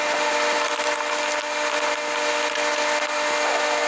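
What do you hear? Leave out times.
A hot plastic-welding iron, a soldering iron with a triangular foot, is being worked over melted high-density polyethylene on a canoe hull, smearing the filler into the patch.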